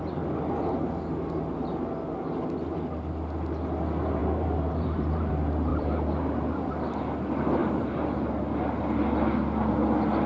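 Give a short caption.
A military transport plane's propeller engines droning at a distance.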